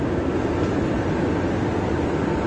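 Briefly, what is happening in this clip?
Montreal metro MR-73 rubber-tyred train running slowly along the platform: a steady, even rumble with faint high whining tones from its drive.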